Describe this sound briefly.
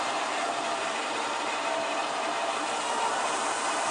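Metal lathe running steadily with a faint motor whine while a metal ferrule spinning in the chuck is polished by hand with a strip held against it, giving a rough rubbing hiss.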